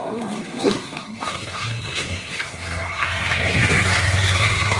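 Motorcycle engine running as it passes close by, a steady low note that grows louder about halfway through and eases off near the end.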